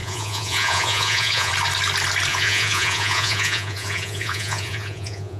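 Water poured from a glass bowl into a stainless steel cooking pot over a whole chicken: a steady splashing pour, heaviest in the middle and thinning out near the end.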